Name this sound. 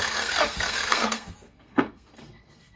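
engine cranking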